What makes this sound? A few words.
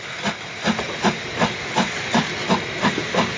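steam train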